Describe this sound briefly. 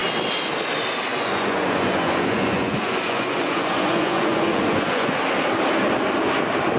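Airbus A330-300 jet airliner on final approach passing low overhead: its engines' roar builds to a loud, steady rush.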